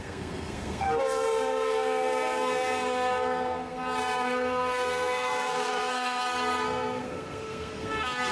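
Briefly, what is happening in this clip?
Diesel freight locomotive air horn sounding a series of long blasts, several chime tones at once, as the train approaches and passes a grade crossing. Under the horn the train's cars clatter over the rails.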